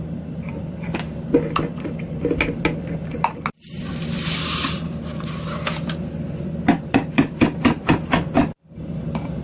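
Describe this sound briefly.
Batter being mixed in a stainless steel bowl.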